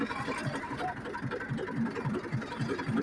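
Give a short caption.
Massey Ferguson 260 tractor's diesel engine idling steadily.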